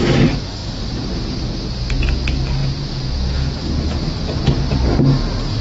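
A few small clicks and taps from a metal SIM card tray being handled and pushed into a Samsung Galaxy S7 edge, with a sharper click at the start and another about five seconds in, over a faint steady hum.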